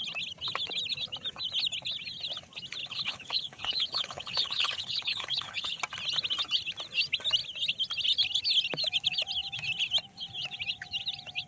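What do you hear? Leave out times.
A crowd of baby chicks peeping nonstop, a dense chorus of short, high chirps.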